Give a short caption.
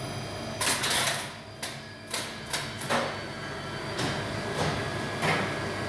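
Otis floor selector of a 1971 relay-controlled gearless lift tracking the moving car.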